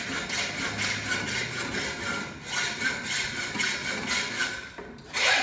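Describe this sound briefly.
Hacksaw cutting through a metal sliding-door track in steady back-and-forth strokes.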